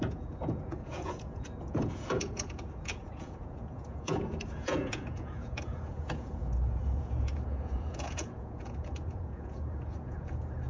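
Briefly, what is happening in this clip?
Ratchet wrench clicking and metal tools and parts clinking against the engine while the supercharger's bolts are being loosened: irregular sharp clicks and clanks, with a few louder knocks.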